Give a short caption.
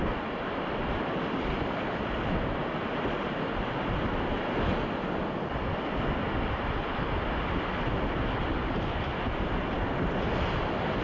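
Steady rush of whitewater rapids, with low rumbling buffeting on the microphone.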